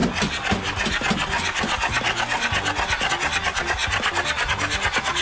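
Fast, even rasping pulse, several beats a second, from an Audi A6's engine bay as a jet of water spurts up out of the engine.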